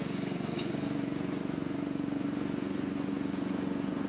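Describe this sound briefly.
Riding lawn tractor's engine running steadily through a homemade multi-pipe exhaust as the mower drives across the lawn.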